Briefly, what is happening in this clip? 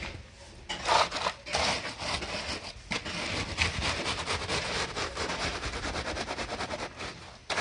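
Wooden hand float scraping and smoothing wet concrete on a stair step.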